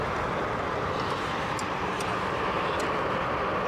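Steady noise of road traffic on a nearby bridge, with a few faint light clicks.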